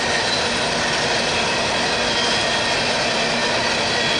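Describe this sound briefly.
A freight train of coal gondolas rolls past close by: a loud, steady rumble of steel wheels on the rails with thin, steady squealing tones over it.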